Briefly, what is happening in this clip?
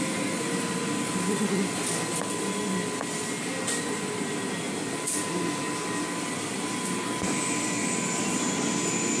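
Automatic car wash machinery running: a steady wash of water spray and spinning cloth brushes over a motor hum, with a few sharp clicks and knocks.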